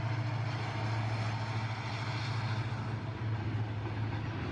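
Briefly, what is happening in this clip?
Diesel-hauled freight train passing.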